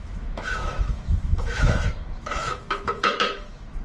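Rasping scrapes of a utensil working food in the kitchen: about four strokes roughly a second apart, with a few light clicks near the end.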